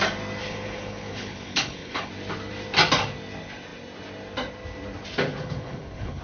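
Sharp metallic clinks and knocks of metal tools against metal, about six separate strikes, the loudest about two and a half seconds in, over a faint steady machine hum.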